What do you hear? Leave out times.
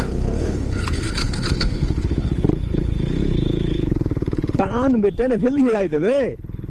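KTM Duke 390's single-cylinder engine on its stock exhaust, accelerating hard through the gears.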